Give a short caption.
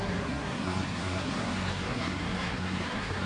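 Fire engines' diesel engines running steadily while pumping water to the hose lines: a constant low drone under a broad rushing noise.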